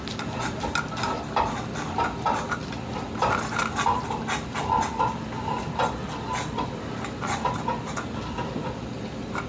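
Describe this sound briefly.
A crowd of cats eating wet food from bowls and cans on a tile floor: soft, irregular chewing and lapping clicks, with bowls and cans knocked now and then.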